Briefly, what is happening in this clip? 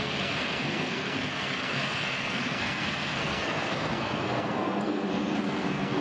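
Steady noise of jet airliner engines as airliners taxi and roll along the runway.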